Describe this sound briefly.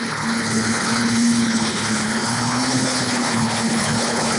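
Pulling tractor's heavily tuned diesel engine at full throttle, dragging the weight-transfer sled down the track at a steady high pitch on a run that goes all the way to a full pull.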